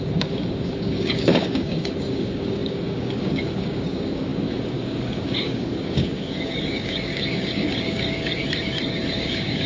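Small clicks and knocks of a spinning reel and line being handled, the loudest about one and a half seconds in, over a steady rush of wind and water. A faint, steady high whine comes in about six and a half seconds in.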